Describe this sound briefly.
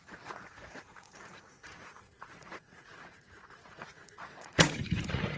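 Homemade salute-can firework going off.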